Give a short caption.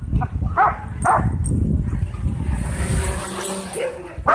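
Dogs barking excitedly in short, sharp barks at a drone flying low over them.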